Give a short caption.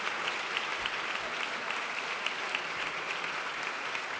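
A large audience applauding steadily.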